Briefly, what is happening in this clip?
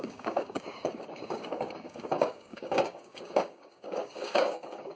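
Drift trike rolling over tarmac and a concrete garage floor, its frame and wheels giving off many short knocks and rattles as it is moved into place.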